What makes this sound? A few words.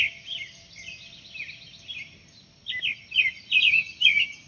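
bird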